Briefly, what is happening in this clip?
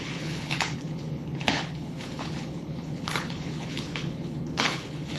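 Plastic bubble wrap crinkling and rustling as it is handled and pulled open by hand.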